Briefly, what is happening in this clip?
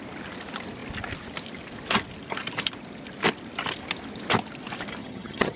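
Steel digging bar jabbed again and again into the mud and packed sticks of a beaver dam to dig out a hole, giving irregular sharp knocks and cracks. Water trickles and sloshes underneath.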